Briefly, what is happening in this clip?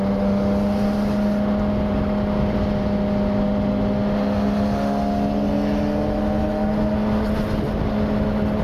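Yamaha MT-09 three-cylinder engine running through an aftermarket replica Akrapovič exhaust, a steady drone at cruising speed.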